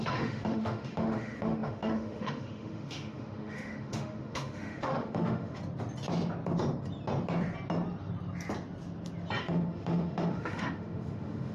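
Heavy butcher's cleaver chopping goat meat on a thick wooden chopping block: sharp chops at about two a second, in three runs with short pauses between them.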